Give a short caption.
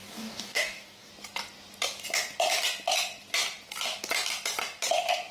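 A metal spoon scraping and tapping inside a clear plastic chopper container as chopped salsa is scooped out, in quick clusters of clicks and scrapes.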